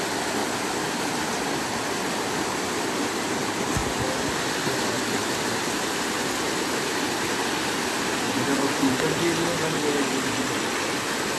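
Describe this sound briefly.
Steady rushing water, as of a stream or waterfall, a constant even hiss.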